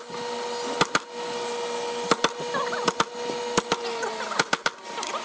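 Steel chisel being driven into hardwood to chop a mortise: sharp strikes, often in quick pairs, roughly once a second.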